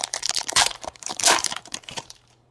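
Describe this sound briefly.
A trading card pack's wrapper torn open.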